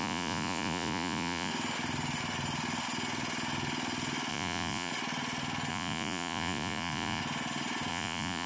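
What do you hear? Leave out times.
Small gasoline engine of a portable bandsaw sawmill running steadily at an even speed.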